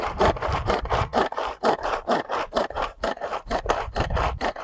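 Hand-operated mini food chopper chopping red onion, its blades spun by repeated quick pulls: a steady train of short rasping whirrs, about four a second.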